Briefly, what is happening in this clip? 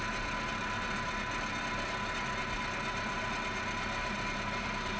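Friction stir welding machine running as its spinning tool traverses along the joint between two aluminium sheets: a steady mechanical hum and whirr of the spindle and drive.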